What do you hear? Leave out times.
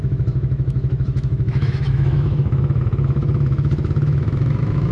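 Motorcycle engine running at low speed with a steady hum.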